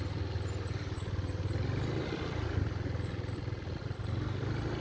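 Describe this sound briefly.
Motor scooter engine running steadily as the scooter is ridden, a low hum under road and wind noise.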